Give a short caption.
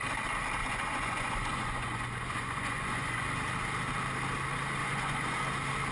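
Snowmobile engine running steadily as the sled rides over packed snow.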